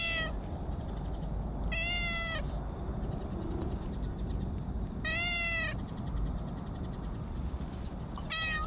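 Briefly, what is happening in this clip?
A stray domestic cat meowing over and over while being petted.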